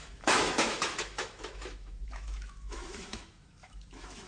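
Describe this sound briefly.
Water splashing as a man washes himself: several bursts of splashing.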